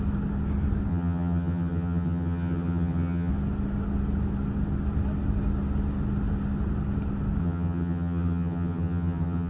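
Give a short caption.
Steady low hum of a car idling, heard from inside its cabin, with a low rumble beneath that wavers.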